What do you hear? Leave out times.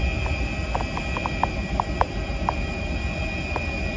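Distant jet airliner engines at takeoff power.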